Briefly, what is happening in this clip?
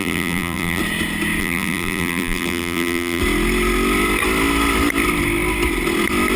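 Dirt bike engine running under load on a steep, rocky trail climb, its pitch rising and falling with the throttle, with scattered sharp knocks and clatter as the bike crosses rough ground.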